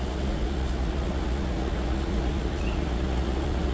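A steady mechanical drone with one constant hum and low rumble, the sound of an engine running without change.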